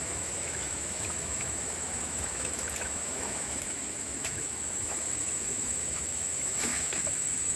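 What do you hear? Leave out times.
A steady, high-pitched insect drone over the hiss of running creek water, with a few scattered sharp crunches of footsteps on rocks and leaf litter.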